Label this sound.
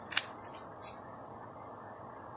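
scissors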